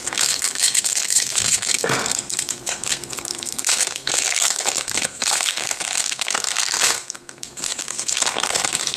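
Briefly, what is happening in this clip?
Foil Yu-Gi-Oh! booster-pack wrapper crinkling loudly as it is torn open and worked apart.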